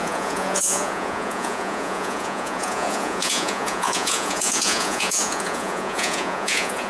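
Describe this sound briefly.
Plastic clicks and clatter of a BoomCo toy dart blaster and its darts being handled and loaded, in irregular clusters of sharp clicks.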